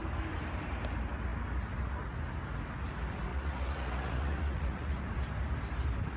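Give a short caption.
Steady city street noise from passing traffic, with a constant low rumble underneath.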